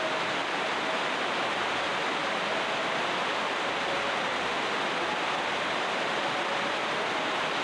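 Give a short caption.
A river rushing over rocks in rapids, a steady rush of water.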